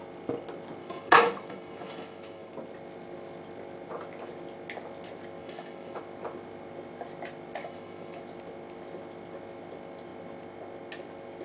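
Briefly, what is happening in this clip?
Kitchen knife slicing through a new onion and knocking down onto a plastic cutting board.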